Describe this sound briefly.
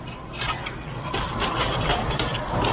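A plastic RC transmitter being handled and pressed into a foam packaging tray: scattered clicks, knocks and scrapes over a steady low hum.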